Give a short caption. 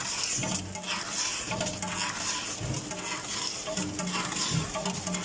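MQR10 rotary die-cutting machine running while die-cutting copper tape: a steady mechanical clatter of rapid clicks over a continuous high whine.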